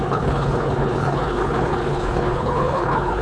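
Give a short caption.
Industrial toothed-rotor shredder chewing a whole log: wood cracking and splintering over the machine's steady drive drone.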